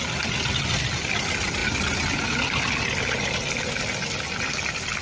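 Battered chicken legs deep-frying in a steel kadai of hot oil: a steady sizzle and bubbling, with a low rumble underneath.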